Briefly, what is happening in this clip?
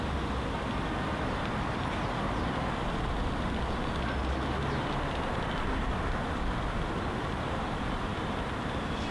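Steady distant city road traffic: a continuous low rumble of cars with no single vehicle standing out.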